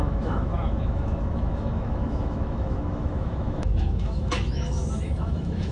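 Bus heard from inside the passenger cabin while driving: a steady low engine drone and road rumble, with a faint steady hum and a couple of short clicks about two-thirds of the way through.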